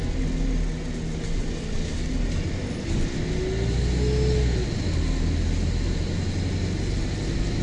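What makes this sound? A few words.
bus engine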